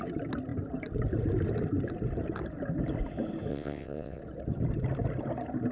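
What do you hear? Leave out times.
Scuba diver breathing through a regulator underwater.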